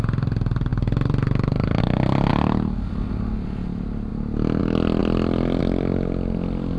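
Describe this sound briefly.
Honda CB150X's single-cylinder engine running under way over a low wind rumble.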